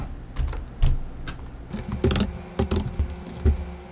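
A handful of irregular clicks and taps from computer input at a desk, about five or six, spaced unevenly.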